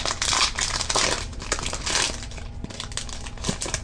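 Foil wrapper of a Yu-Gi-Oh booster pack crinkling as it is torn open by hand: an irregular crackle, dense at first and thinning out in the second half.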